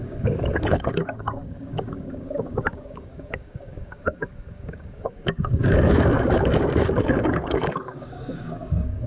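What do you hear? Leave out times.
Scuba diver's exhaled bubbles rushing from the regulator, heard underwater.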